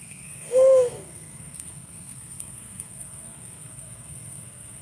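Pink-headed fruit dove giving one short, deep hoot about half a second in; the pitch arches slightly and slides down at the end. A steady high hiss runs underneath.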